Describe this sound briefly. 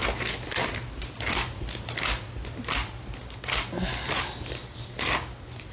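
Pages of a glossy product catalogue being leafed through by hand: a string of about a dozen quick, crisp paper swishes and flicks.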